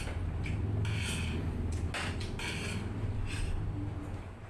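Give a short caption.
Spoon and fork clinking and scraping against a plate while eating, with a few sharp clinks.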